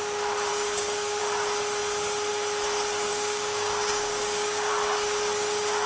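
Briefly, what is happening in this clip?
A 20-year-old Numatic Henry tub vacuum cleaner running steadily with a constant whine.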